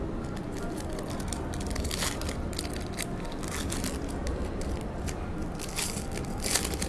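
A Donruss basketball trading-card hobby pack being torn open by hand, with irregular crinkling and tearing of its wrapper and the loudest rip a little before the end.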